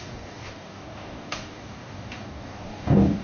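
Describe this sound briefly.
Rods of a Triopo quick-open softbox clicking as they are pushed out and locked into the metal speedring: two sharp single clicks.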